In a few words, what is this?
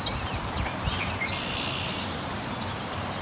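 birds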